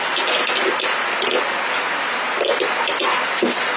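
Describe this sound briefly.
Steel seal-carving knife cutting into a seal stone.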